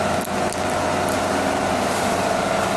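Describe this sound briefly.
Metal spring clamps on a sewing template snapping shut by hand, a few sharp clicks over a steady mechanical hum.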